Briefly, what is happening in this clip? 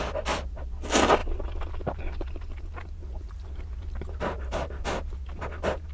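Close-miked eating sounds of ramen: noodles slurped in a handful of short loud bursts spread through, with wet chewing and small mouth clicks between them. A steady low hum runs underneath.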